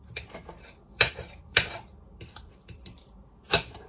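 A metal fork clinking and scraping on a plate as food is cut and picked up, with a few light ticks and three sharper clinks.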